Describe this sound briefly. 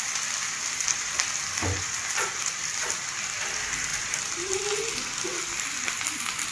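Sliced potatoes sizzling steadily in hot oil in an open frying pan.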